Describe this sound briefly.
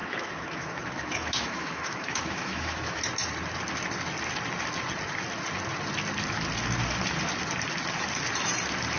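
Chicken curry cooking in an aluminium pot with a steady hiss of bubbling gravy, stirred with a spoon that clinks against the pot a few times.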